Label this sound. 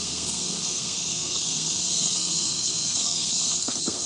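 insects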